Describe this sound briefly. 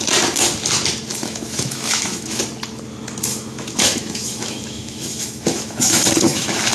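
A small blade slitting packing tape and plastic film on a cardboard box, with scraping, crinkling of the plastic and rustling of the cardboard flaps as they are pulled open. It comes in irregular strokes and rustles, broken by a few sharp clicks and knocks.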